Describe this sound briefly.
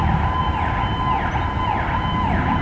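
Fire engine siren sounding as the truck approaches: a steady high tone with repeated quick falling sweeps over it, and a low rumble underneath.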